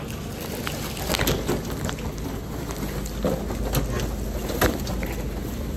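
Steady low hum of a car idling, with scattered light clicks and knocks of handling and movement.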